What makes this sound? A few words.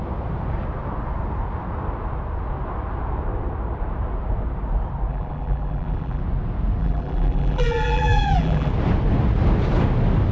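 high-speed train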